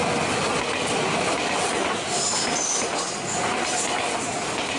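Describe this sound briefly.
Meitetsu Komaki Line electric train passing close by, its wheels clacking over the rail joints.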